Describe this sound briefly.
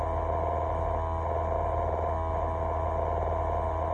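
Steady machine hum inside a truck cab: a constant low drone with a few fixed tones over it.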